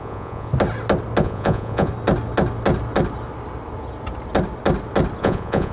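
A hammer lightly tapping a center punch against stainless steel dodger-frame tubing, about four quick metallic strikes a second in two runs with a short pause between. The punch is making a divot so the drill bit won't wander.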